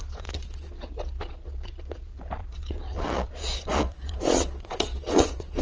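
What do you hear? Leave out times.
Close-miked eating: a person slurping and chewing thick, sauce-coated rice noodles, with many quick, irregular mouth clicks over a steady low hum.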